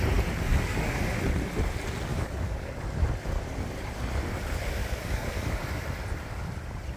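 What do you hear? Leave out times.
Wind buffeting the microphone in gusts on the deck of a sailboat under way, over the wash of choppy river water against the hull.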